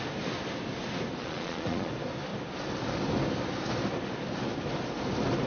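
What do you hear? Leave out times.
Tropical storm winds gusting to hurricane force, with wind-driven rain: a loud, continuous rush that swells and eases, with wind buffeting the microphone.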